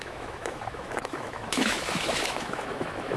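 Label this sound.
birds, water splashing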